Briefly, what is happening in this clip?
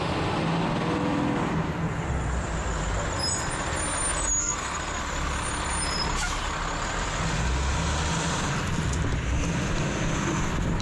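Garbage truck engine running steadily, with several clanks and knocks and short hisses of air.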